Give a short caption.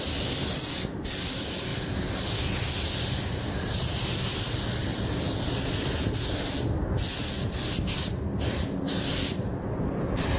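Compressed-air paint spray gun hissing steadily as it sprays paint onto a motorcycle fuel tank, breaking off briefly several times between passes, over a low rumble.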